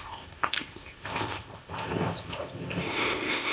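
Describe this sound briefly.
Close-up mukbang chewing and biting of fast-food french fries: irregular soft crunches and wet mouth sounds as each fry is bitten and chewed, ending with a swig from a bottle.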